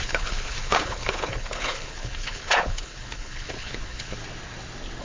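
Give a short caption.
Whole salted porgy sizzling on hot, oiled grill grates, a steady hiss broken by scattered sharp crackles and clicks.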